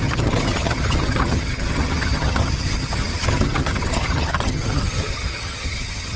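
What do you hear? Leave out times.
Mountain bike descending a dirt trail: steady wind buffeting the action-camera microphone, with the tyres rolling and rattling over the ground.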